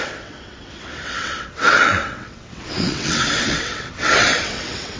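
A sleeping man breathing noisily, four loud breaths about a second apart.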